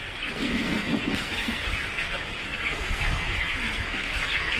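A shed full of broiler chickens cheeping together, a steady chatter of many short high calls.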